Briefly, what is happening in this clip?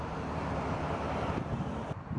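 Diesel freight train rolling by: the steady rumble of the locomotives' engines under the noise of hopper-car wheels on jointed rail.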